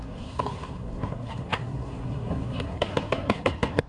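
Metal spoon stirring a crumbly breadcrumb-and-cheese mixture in a bowl: scattered clinks and scrapes, then a quick run of about seven clicks against the bowl about three seconds in.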